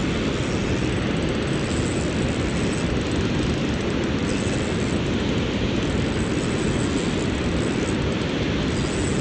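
Steady roar of water pouring over a dam's spillway gates, an even rushing noise that holds at one level throughout.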